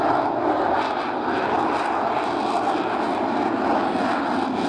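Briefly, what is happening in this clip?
Jet noise from a Lockheed Martin F-35B Lightning's single Pratt & Whitney F135 turbofan in flight.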